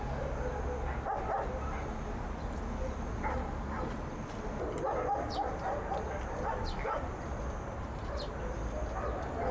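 Dog barking and yipping in short bursts, in several clusters spread through the stretch.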